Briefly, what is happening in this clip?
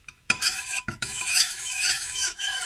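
Metal spoon stirring sauce in a stainless steel pot, scraping and clinking against the pot's sides.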